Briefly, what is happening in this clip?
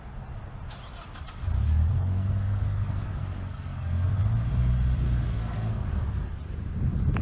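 Manual-transmission coupe's engine revving as the clutch is let out to pull the car forward from low speed.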